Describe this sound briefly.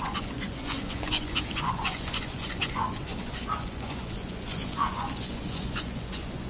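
Chihuahua puppies playing.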